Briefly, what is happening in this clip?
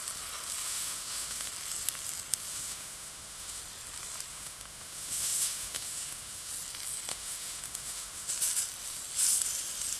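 Steak sizzling on a flat stone heated over a campfire.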